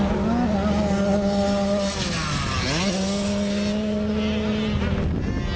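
Motocross bike engine running hard at high revs. The pitch drops and climbs back up about halfway through as the throttle is rolled off and opened again, then falls once more near the end.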